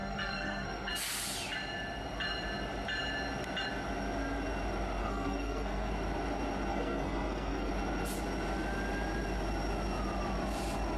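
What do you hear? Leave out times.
A freight train rolling past with a steady rumble of wheels on rail and a few sharp clanks.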